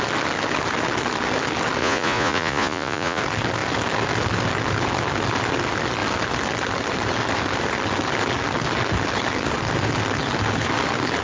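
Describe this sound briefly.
Steady rain falling on a lake and on an umbrella overhead: an even hiss full of small drop ticks.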